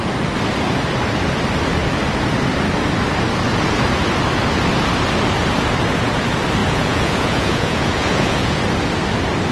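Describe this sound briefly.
Ocean surf breaking on a beach.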